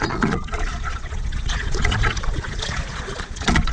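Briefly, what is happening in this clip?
Seawater splashing and sloshing against the hull and outrigger of a small outrigger canoe, in uneven splashes, over a low rumble of wind on the microphone.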